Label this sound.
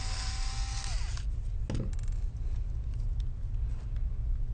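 electric screwdriver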